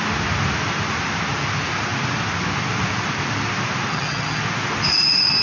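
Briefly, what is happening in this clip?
Church room ambience during a lull in the Mass: a steady low hum and hiss.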